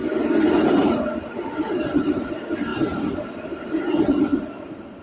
Sound effects > Vehicles
city tram
A tram driving by